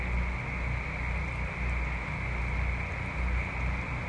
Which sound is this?
Soundscapes > Nature
Frogs & generators 02/05/2024
Sound of frogs and generators , power down in the town
night, frogs, generators